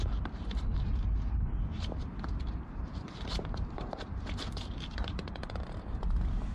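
Scattered scratches and clicks, busiest in the middle, from a cat clawing and biting a small plastic toy ball, over a low steady rumble.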